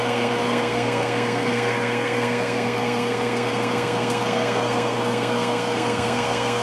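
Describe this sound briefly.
Steady machinery drone with a constant mid-pitched whine over a faint pulsing low hum, from equipment running at a parked Boeing 747.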